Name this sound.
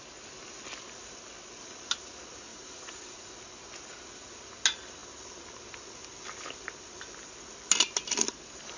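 cooking pot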